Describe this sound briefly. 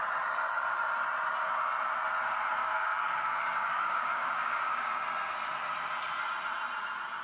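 Model train running along the track with a steady whirring rumble from its motor and wheels.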